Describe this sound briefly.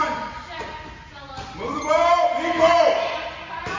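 Basketballs bouncing on a gym floor and slapping into hands.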